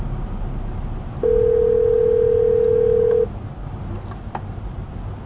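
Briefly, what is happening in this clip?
Telephone ringback tone of an outgoing call.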